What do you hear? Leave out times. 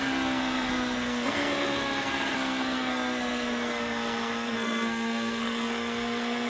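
BMW S1000R inline-four engine through an Akrapovic exhaust, heard from the rider's seat while riding at part throttle. The engine pitch climbs slowly under acceleration and sinks while slowing, with several sudden steps in pitch as gears change.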